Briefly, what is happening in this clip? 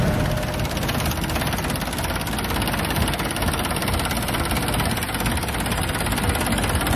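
Diesel engine of a competition pulling tractor running.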